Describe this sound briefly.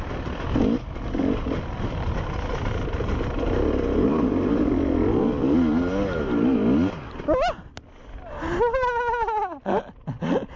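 Enduro motorcycle engine running and revving on and off under load.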